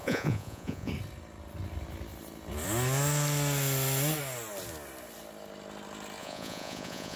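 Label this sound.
chainsaw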